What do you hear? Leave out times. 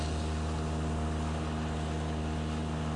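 Motor of a fishing kayak driving it across open water.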